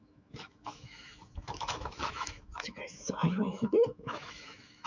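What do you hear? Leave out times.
Stiff cardstock being folded and pressed flat by hand: intermittent paper rustling and soft taps, with quiet gaps between.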